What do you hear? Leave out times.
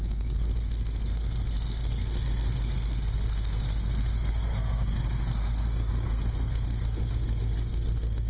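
AMC 304 V8 idling steadily through a new dual exhaust with Hedman headers and MagnaFlow mufflers, heard close to the tailpipes, with a strong low rumble.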